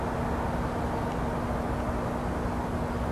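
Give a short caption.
Steady low outdoor rumble with a constant low hum underneath and no distinct events, the kind of background noise of traffic or an idling engine.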